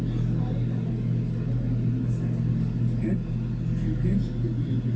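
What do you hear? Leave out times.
A loud, steady low hum, with quiet indistinct voices under it.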